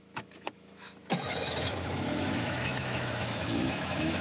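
Polaris Indy Lite Deluxe 340 snowmobile's two-stroke engine starting: it catches suddenly about a second in, after a few light clicks, and then runs steadily.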